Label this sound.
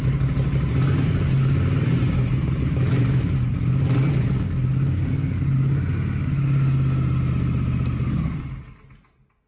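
motorcycle engine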